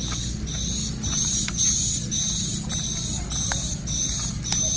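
A high chirp repeating about twice a second, with a dove cooing near the end over a steady low hum. Small plastic clicks come from a AA battery being pushed into a toy train locomotive's battery compartment.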